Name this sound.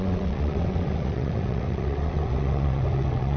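truck engine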